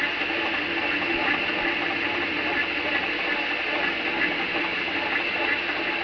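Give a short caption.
Metal lathe running steadily with its chuck spinning, as a steel socket is turned down into a bushing.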